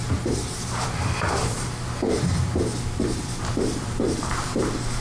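Dry-erase marker squeaking across a whiteboard in quick short strokes, two or three a second, as words are written out. A low steady hum runs underneath.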